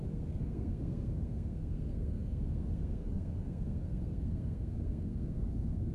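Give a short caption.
Steady low rumble of wind buffeting the microphone.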